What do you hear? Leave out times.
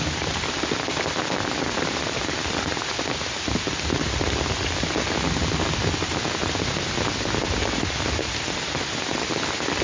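Steady rain falling on trees and bamboo, with many close drops heard as separate strikes among the hiss.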